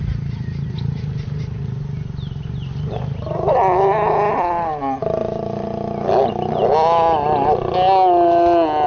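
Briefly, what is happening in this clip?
A lion and lioness growling and snarling while mating.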